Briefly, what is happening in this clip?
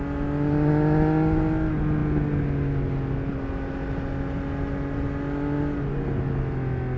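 Stock exhaust of a 2021 Triumph Speed Triple 1200 RS's inline three-cylinder engine under way. The engine note climbs and eases off several times, with a few sudden drops in pitch along the way.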